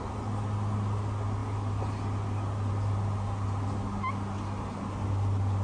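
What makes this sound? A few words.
cat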